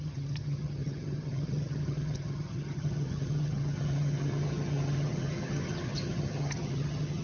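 Low steady engine hum of a motor vehicle, growing louder through the middle and easing off near the end, with a few faint high chirps.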